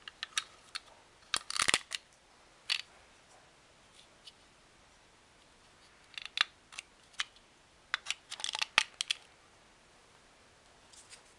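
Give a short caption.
A small plastic Nerf pocket blaster and its foam darts handled and loaded by hand.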